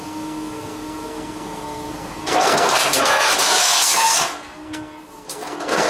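Excavator engine and hydraulics running with a steady hum while a Promove SC2200 scrap shear cuts steel highway guardrail. A loud noisy burst comes about two and a half seconds in and lasts nearly two seconds, and a shorter one comes about five and a half seconds in.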